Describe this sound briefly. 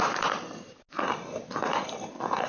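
Close-miked chewing of a hard, crunchy food.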